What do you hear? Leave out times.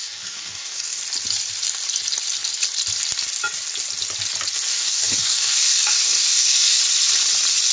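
Egg-and-cornstarch-coated king crab leg pieces frying in hot oil in a pan: a steady sizzle with small clicks as the pieces are turned.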